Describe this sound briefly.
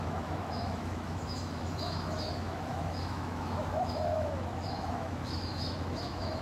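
Doves cooing: a few short, soft, arching coos, with small birds giving quick high chirps throughout, over a steady low hum.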